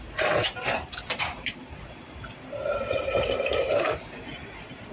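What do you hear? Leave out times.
Liquid being drunk from a stainless-steel pot: the leftover water of pokhala bhat (soaked rice) slurped.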